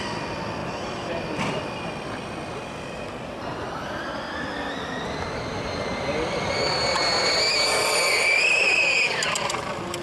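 Electric RC Formula One car, converted from nitro, running at about 10% throttle: a pitched electric motor and drivetrain whine. The whine rises in pitch and grows louder, peaks near the end, then cuts off suddenly, followed by a few clicks.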